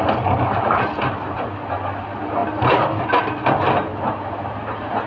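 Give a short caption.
L&T Komatsu hydraulic excavator at work: its diesel engine drones steadily while the bucket digs and loads soil into a tipper truck, with irregular crunches and knocks of soil and stones.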